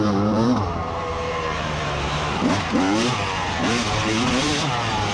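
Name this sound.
dirt bike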